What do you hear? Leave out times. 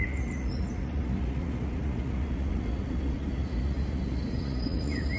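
Outdoor countryside ambience: a steady low rumbling noise bed.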